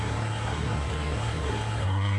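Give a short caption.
Can-Am Commander side-by-side UTV engine running steadily as it drives along at low speed.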